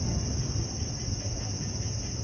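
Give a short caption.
Steady, high-pitched chorus of insects.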